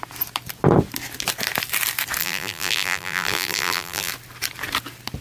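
Thick packing tape and plastic wrap on a small cardboard package being cut with a knife and pulled apart, crinkling and tearing in short bursts of crackles and clicks, with one sharp knock about half a second in.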